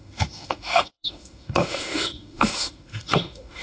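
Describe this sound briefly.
Food preparation.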